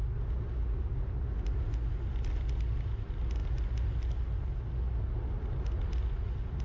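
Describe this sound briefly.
Wind buffeting the microphone of a bicycle-mounted camera while riding, a steady low rumble.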